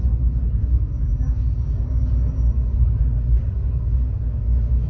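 Steady low background rumble, with faint voices behind it.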